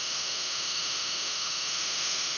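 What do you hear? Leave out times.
Miniature live-steam locomotive No. 31873 hissing steadily as steam escapes from its front end by the cylinders.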